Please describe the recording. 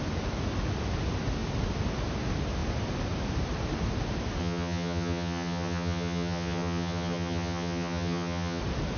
Soundscapes > Nature
20250419 00h00-03h00 - Gergueil forest chemin de boeuf
2025, ambience, April, birds, Bourgogne-Franche-Comte, Cote-dor, country-side, field-recording, forret, France, Gergueil, H2N, nature, spring, windless, Zoom-H2N